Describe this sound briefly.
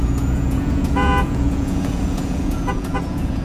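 A steady low vehicle-engine rumble with a car horn tooting.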